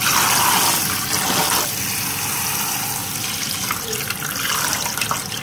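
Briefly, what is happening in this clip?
Tap water pouring into a stainless steel bowl of basmati rice in a sink while a hand swishes and rubs the grains to wash off the starch.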